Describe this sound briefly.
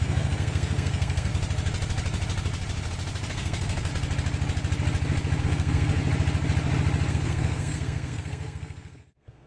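Band sawmill running steadily, a low engine-like drone with rattle, as its blade cuts lengthwise through a large log.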